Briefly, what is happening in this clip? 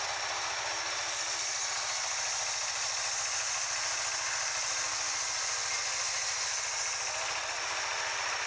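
Sawmill band saw running steadily.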